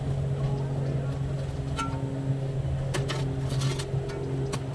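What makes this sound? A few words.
shovel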